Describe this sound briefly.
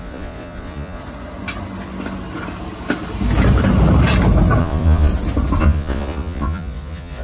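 A clear plastic garbage bag full of plastic bottles rustling and crinkling as it is handled.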